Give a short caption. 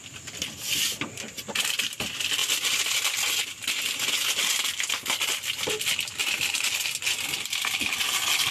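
A block of dry instant noodles being crushed and broken up by hand, a dense crackle of snapping pieces that rattle into a plastic tub.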